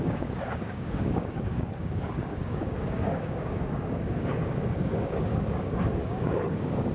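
Wind buffeting the microphone, a steady low rumble and rustle with no clear single event in it.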